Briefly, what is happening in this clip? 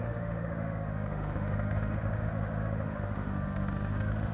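Ford Major tractor's four-cylinder diesel engine running steadily under load while pulling a leveling disc harrow, its pitch dipping and recovering now and then.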